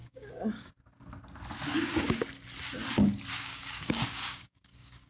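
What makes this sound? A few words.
plastic bag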